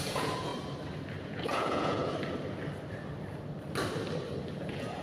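Badminton rackets striking a shuttlecock during a rally: two sharp hits about two seconds apart, the first louder, each followed by a short echo.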